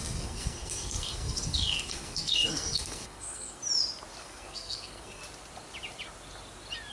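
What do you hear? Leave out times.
Small birds chirping, many short calls scattered through the whole stretch over a faint outdoor background.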